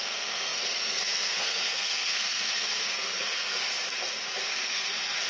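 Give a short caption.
Railway coaches rolling past close by, a steady rush of wheels on rail.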